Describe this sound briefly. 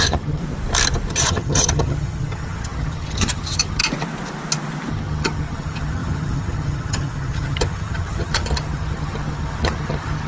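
Plastic zip tie being drawn tight around car wiring, its ratchet clicking in quick runs, with small handling knocks in between.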